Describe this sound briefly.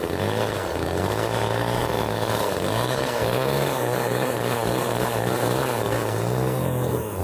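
Small two-stroke gas chainsaw running at full throttle and cutting through a log, its engine pitch dipping and recovering over and over as the chain bites into the wood.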